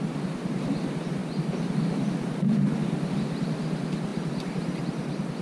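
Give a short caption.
Outdoor ambience by a river.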